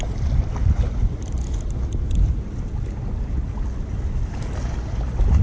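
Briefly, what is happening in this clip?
Wind buffeting the microphone in a low, uneven rumble, with a few faint light clicks scattered through.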